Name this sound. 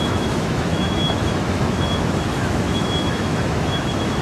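reversing alarm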